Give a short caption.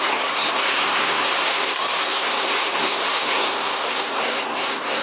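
Egg fried rice being stir-fried in a wok: a steel ladle scraping and turning the rice against the wok, with steady sizzling and a rasp of metal on metal.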